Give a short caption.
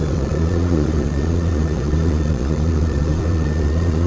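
Boeing 717-200's rear-mounted Rolls-Royce BR715 turbofans heard from the cabin close to the engine, running at taxi power.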